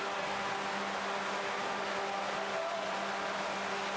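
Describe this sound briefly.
Steady rushing machinery noise with a constant low hum, over churning, splashing water: the wind, spray and wave generation of an indoor survival-training pool.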